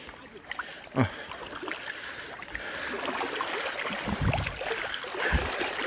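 Splashing and sloshing of shallow marsh water, growing louder after a couple of seconds, with a single short knock about half a second in.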